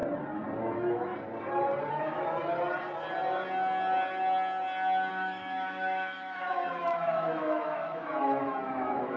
Sound effects > Other mechanisms, engines, machines
Ominous air raid siren created using VSTs and effects: a long note of a few brass and wind instruments made in Mixcraft and then heavily edited with effects in Goldwave and Audacity
air, horror, ominous, raid, siren